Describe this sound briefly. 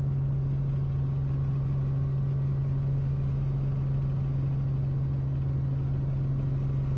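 Helicopter engine and rotor heard from inside the cabin: a loud, steady drone with one strong low hum, as the helicopter lifts off the helipad and climbs.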